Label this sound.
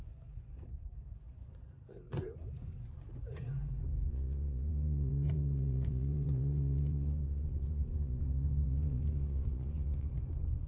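car engine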